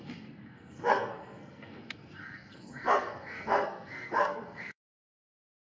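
A dog barking four short times in the background. The sound cuts off abruptly about four and a half seconds in.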